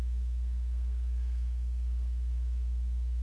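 Steady low electrical hum, a deep buzz with a few overtones and nothing else over it. It is mains hum in the recording chain.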